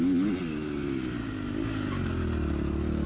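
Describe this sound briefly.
Dirt bike engine heard from an onboard camera, revving up and falling back again and again as the throttle is worked and gears change at racing pace.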